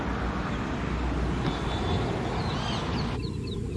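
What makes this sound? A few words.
bird calls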